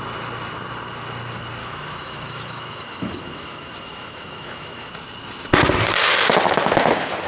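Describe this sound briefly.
Crickets chirping in steady pulses over a faint low hum.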